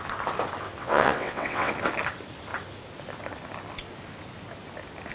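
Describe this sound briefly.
A person sipping red wine and tasting it in the mouth.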